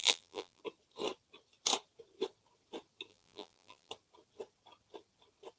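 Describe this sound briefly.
Close-miked biting and chewing of crispy kerupuk crackers.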